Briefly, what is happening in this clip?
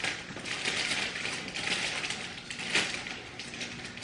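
Clear plastic bag of grapes rustling and crinkling as grapes are picked out of it by hand.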